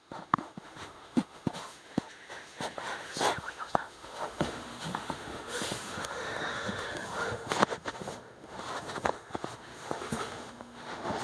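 Irregular knocks, clicks and rustles of a phone camera being carried, fingered and set down, with footsteps and a low, indistinct voice in places.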